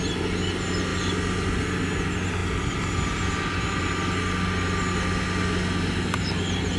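Kubota DC70G combine harvester's diesel engine running steadily while cutting rice, heard from a distance as a low hum with a faint whine. Small birds chirp repeatedly over it.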